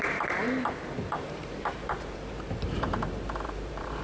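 A table tennis ball bouncing: a few light, sharp clicks at uneven intervals in the first two seconds, then fainter ticks, over low arena murmur.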